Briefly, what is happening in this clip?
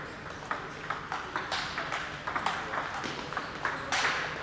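Celluloid table tennis balls clicking off bats and the table in rallies.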